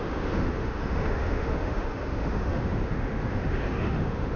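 Strong wind blast buffeting the microphone: a loud, steady, deep rushing with no clear engine note.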